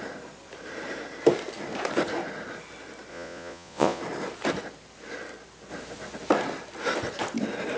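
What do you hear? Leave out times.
Heavy breathing and sighing exhalations from people straining through repeated handstand jumps.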